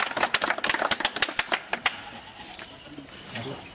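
A small group of people clapping their hands, the claps stopping about halfway through.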